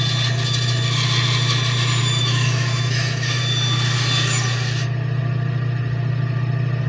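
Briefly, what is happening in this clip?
Bandsaw running with a steady motor hum, its blade cutting into wood in two stretches.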